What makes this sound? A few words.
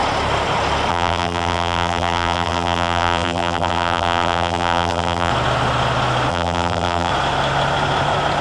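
steam whistle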